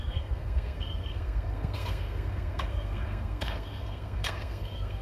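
A hand hoe chops into soil from about one and a half seconds in, with sharp strikes roughly once a second. A bird repeats a short high call about once a second, over a low wind rumble on the microphone.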